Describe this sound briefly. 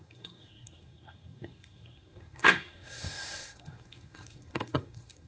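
Close-miked chewing of rice and mutton keema eaten by hand: a string of soft wet mouth clicks, with a few louder, noisier bursts spread through.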